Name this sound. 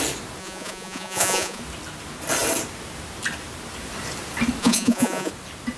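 noodle slurping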